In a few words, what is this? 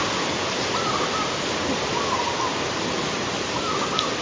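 bird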